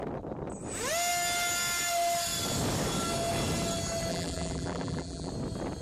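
The 50 mm electric ducted fan of a Mini F-18 model jet spooling up: a quick rising whine about half a second in, then a steady high whine held at full throttle for several seconds, changing slightly near the end. Wind buffets the microphone throughout.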